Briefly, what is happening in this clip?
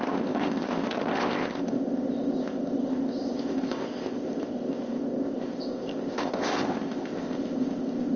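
A steady low hum under irregular rustling and scattered clicks.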